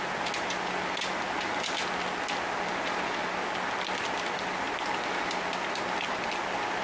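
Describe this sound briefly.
Acrylic paint dripping off the edges of a tilted canvas onto the covered table below: scattered light ticks and taps over a steady faint hiss.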